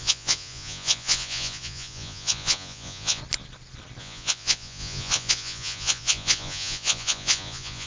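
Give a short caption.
Computer mouse clicking: irregular runs of short, sharp clicks, some in quick pairs, over a faint steady low hum.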